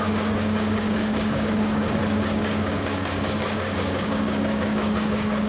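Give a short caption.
CAT 336D2 hydraulic excavator's diesel engine running steadily under load as its bucket digs and scrapes through broken rock, with the rocks grinding and clattering against the bucket.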